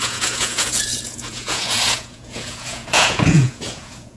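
Dried minced onion being shaken from its container into a saucepan of white sauce, with faint light rattles, and a brief vocal sound that falls in pitch about three seconds in.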